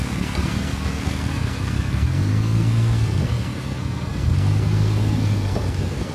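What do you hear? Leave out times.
Dune buggy engine running under way, its pitch climbing several times as it revs up, over rough jolting knocks from the ride.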